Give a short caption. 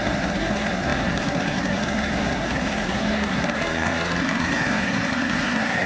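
Airstar Mongoose radio-controlled helicopter's engine running on the ground.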